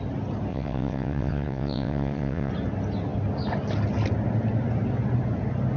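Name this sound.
engine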